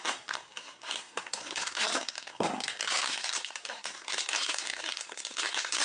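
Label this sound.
foil bag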